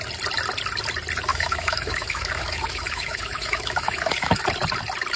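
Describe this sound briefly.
Shallow, slow-moving creek trickling and babbling over stones and around rocks: a steady, close-up water sound.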